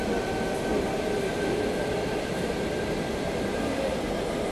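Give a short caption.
Suburban electric train heard from inside the carriage as it runs along the line: a steady rumble of wheels on track with a humming whine from the traction motors, slowly getting a little louder.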